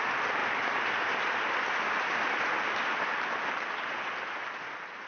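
Congregation applauding, a steady dense clapping that tapers off near the end.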